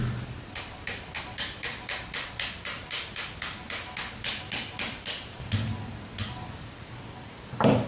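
A makeup brush tapped over and over, about four sharp clicks a second for some four seconds, shaking loose powder onto a plate; two slower taps follow, then a softer knock near the end.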